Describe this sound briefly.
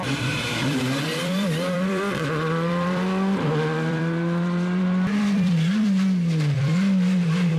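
Rally car engines revving hard through the gears as the cars pass at speed, the pitch climbing with each gear and dropping at every shift, over and over.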